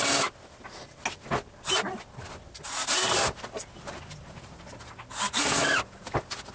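Cordless drill driving screws into a wooden frame, in about five short bursts of under a second each with pauses between.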